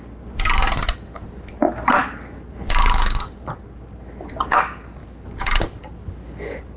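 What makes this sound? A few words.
ratchet wrench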